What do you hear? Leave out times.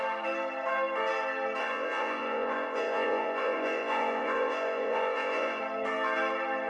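Several church bells of a village parish church ringing together in a continuous full peal, their strokes overlapping in a steady, uneven pattern with long ringing tones.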